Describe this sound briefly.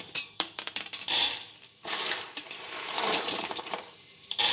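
Dried popcorn kernels dropping into an empty stainless steel pot, clicking and rattling against the metal with clinks of metal on metal.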